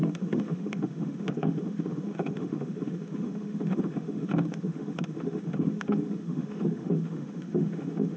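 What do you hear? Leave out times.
Hail and rain striking a GoPro's housing and a wooden deck: a dense, steady drumming pricked with many sharp ticks from individual stones.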